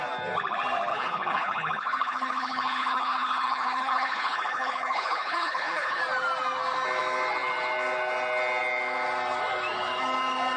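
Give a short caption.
Motorcade escort sirens, several sounding at once.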